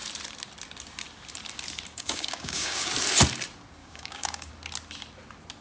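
Thin plastic wrapping bags crinkling and rustling as a packaged item is handled in its box. The sound is irregular, with one sharp, louder crackle about three and a half seconds in.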